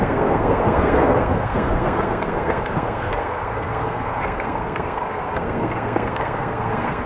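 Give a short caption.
Steady wind rush on the microphone with the rolling noise of a bicycle riding along a paved road.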